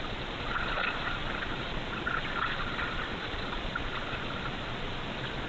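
Steady muffled rush of water heard with the microphone underwater, as from a camera in a waterproof housing. There is a sharp knock at the very start, and a few faint short squeaks are scattered through it.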